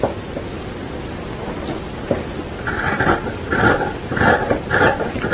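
Sewing scissors cutting through the fabric seam allowance of a stitched point, trimming it down: mostly quiet at first, then a run of about five faint snips in the second half.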